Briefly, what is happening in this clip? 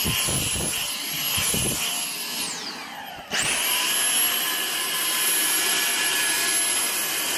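Dyson cordless stick vacuum running with its crevice nozzle along skirting boards and carpet edges: a steady high whine and rush of suction.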